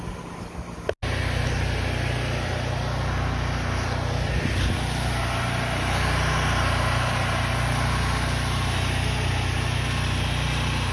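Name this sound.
engine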